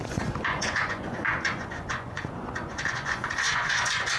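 Bolt and nut clicking and scraping against the workbench's side rail as the bolt is fitted through the lined-up holes and the nut is started, with a quicker run of small clicks in the second half.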